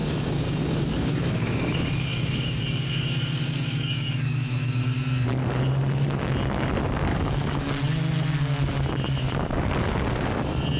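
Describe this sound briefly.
Quadcopter's electric motors and propellers buzzing in flight, heard close from its onboard camera, the higher tones shifting in pitch several times as the motor speed changes.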